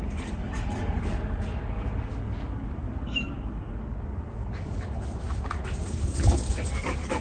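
A dog panting and moving about as it plays, with a brief high whine about three seconds in and a steady low rumble underneath.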